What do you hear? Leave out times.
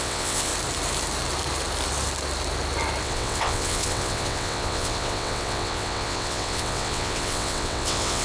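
A steady outdoor hiss with faint crackling and a thin, steady high-pitched tone, broken by a handful of sharp clicks.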